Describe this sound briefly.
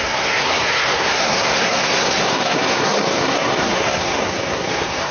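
Jet airliner, a Singapore Airlines Airbus A350, passing on the runway.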